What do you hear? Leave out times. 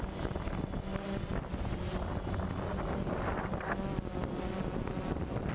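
Helicopter engine and rotor noise heard from aboard the aircraft: a loud, steady drone with a constant low hum.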